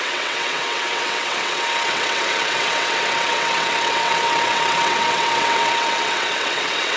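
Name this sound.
drone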